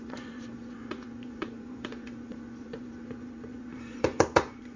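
Thick soap batter poured and scraped from a plastic pitcher into a wooden loaf mould: faint soft clicks and scrapes, then three quick sharp knocks about four seconds in. A steady low hum runs underneath.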